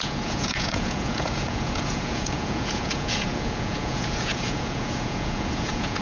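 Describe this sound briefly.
Paper and card samples handled and alligator-clip leads moved about: scattered rustles and clicks.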